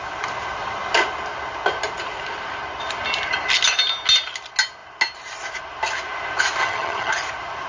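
A spatula scraping and knocking against stainless-steel bowls as marinated chicken pieces are pushed into a bowl of flour, then a hand working the chicken in the flour. The knocks and clinks come irregularly, with a busier run about two and a half to three and a half seconds in, over a steady background hiss.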